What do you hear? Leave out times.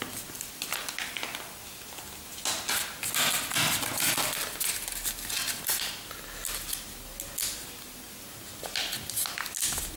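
Thin clear plastic packets being handled and pulled open: irregular crinkling and crackling, in clusters with short quieter gaps.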